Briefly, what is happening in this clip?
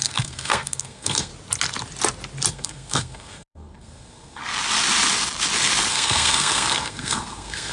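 Slime being squeezed, poked and kneaded by hand, including a slime packed with foam beads: runs of sharp wet crackles and small pops.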